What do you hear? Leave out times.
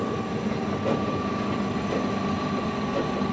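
Hata Iron Works HT-AP15SS-U 15-station rotary tablet press running: a steady machine hum with a constant high whine and faint scattered clicks.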